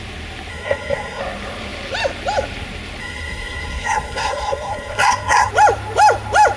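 A dog barking: a few quiet yelps, then a quicker run of barks, ending in five loud barks about three a second.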